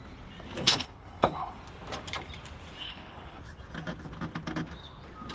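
Handling sounds at a workbench: two sharp clicks about half a second in, then quieter knocks and scraping, with a bar clamp being fitted to the edge of a plywood sheet near the end.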